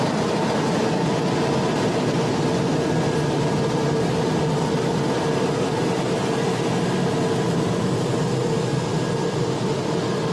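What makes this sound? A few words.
machinery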